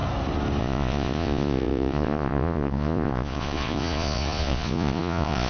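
Sherco trials bike engine revving hard in three rising surges over a steady low rumble as the rider powers up a dirt trail.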